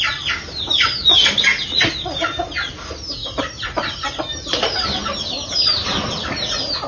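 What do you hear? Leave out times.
A flock of chickens calling and clucking while they feed.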